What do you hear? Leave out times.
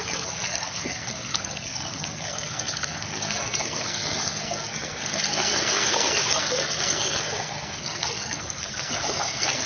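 Small waves lapping and sloshing right at a microphone held at the water's surface, a steady busy watery splashing. A faint low hum sits under it for much of the time.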